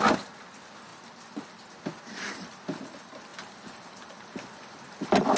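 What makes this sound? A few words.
knocks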